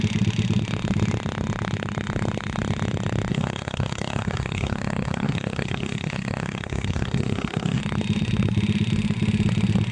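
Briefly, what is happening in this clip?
Yamaha Crypton motorcycle engine turned over with its spark plug out and grounded on the cylinder, sparking for a spark test after the ignition upgrade. The mechanical sound runs steadily with a fast even pulse, easing and picking up again a few times.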